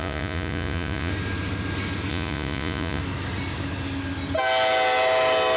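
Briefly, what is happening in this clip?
Diesel freight locomotive air horns sounding several chord-like blasts, short and long, over the low rumble of the passing train.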